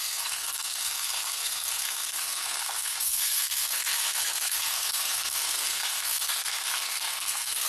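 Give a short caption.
Chicken pieces deep-frying in hot oil in a steel kadai, a steady sizzle.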